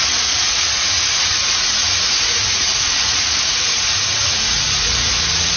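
Steam iron fed by a 5 kg-pressure electric steam boiler, blasting a continuous jet of pressurised steam into the air: a steady hiss that shows the boiler is delivering full steam pressure.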